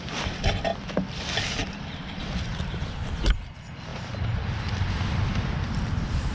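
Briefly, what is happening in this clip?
Shovel blade heard up close, driven repeatedly into lawn soil and roots.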